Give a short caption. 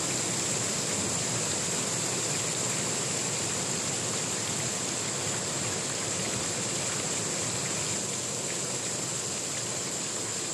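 Heavy rain pouring steadily.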